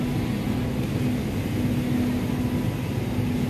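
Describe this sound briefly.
Steady background hum and hiss of a store interior.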